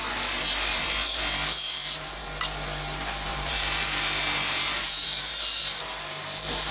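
Stainless steel ladle pressed against a spinning abrasive wheel: a rasping hiss of metal on the wheel in two long passes, the second longer, over the steady hum of the electric motor that drives it.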